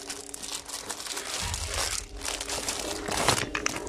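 Clear plastic wrapping and a plastic zip pouch crinkling and rustling as they are handled, in irregular crackles.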